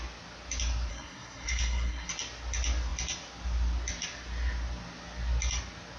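Computer mouse clicking as vertices are selected one after another, a scattering of sharp clicks, several in quick pairs. Under them runs a low rumble that swells about once a second.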